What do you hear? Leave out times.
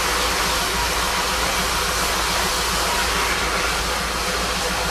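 Steady outdoor background noise: an even hiss with a low hum underneath, with no distinct calls or knocks standing out.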